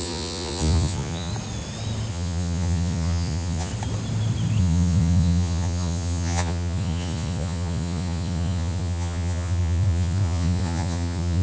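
A steady low hum that grows louder toward the end, with a few faint bird chirps over it.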